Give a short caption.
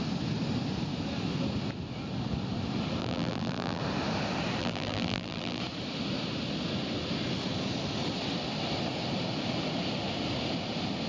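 Sea surf breaking and washing up a sandy beach in a steady rush of noise, with wind buffeting the microphone.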